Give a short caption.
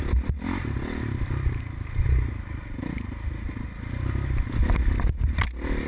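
Dirt bike engine revving up and down under hard acceleration, heard from the bike itself.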